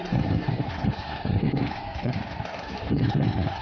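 Electric fan running: a steady motor hum with air gusting unevenly on the microphone as low rumbling, heavier near the end.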